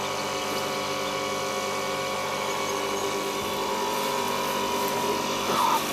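Refrigeration condensing unit running: a steady hum and whine with several fixed tones, with a short louder noise about five and a half seconds in.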